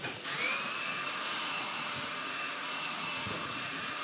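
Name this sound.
power tool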